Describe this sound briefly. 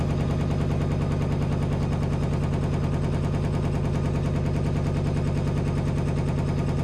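Railside railcar shaker vibrating a steel hopper railcar to shake sand out through the bottom gate.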